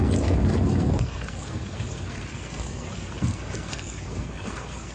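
Low rumble of a boat under way, which cuts off abruptly about a second in. Only faint small knocks follow.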